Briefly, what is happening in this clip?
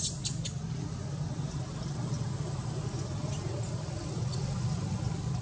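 Steady low hum.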